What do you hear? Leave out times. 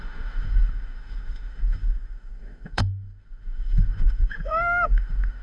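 Downhill mountain bike at speed over a rough dirt and rock course: wind rush on a helmet-mounted microphone, a constant rumble and rattle from the bumps, and a steady hiss.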